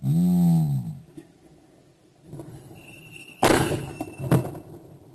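A shooter's drawn-out call for the target, then a little over three seconds later a single loud shotgun shot that breaks the clay target, followed about a second later by a second sharp report nearly as loud and a lighter crack near the end.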